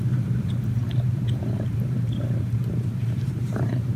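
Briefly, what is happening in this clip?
Calico kitten purring steadily and close up while being stroked, a continuous low rumbling purr.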